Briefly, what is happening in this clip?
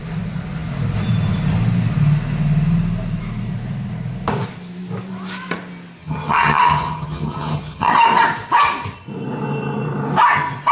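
A dog barking at a cornered kitten.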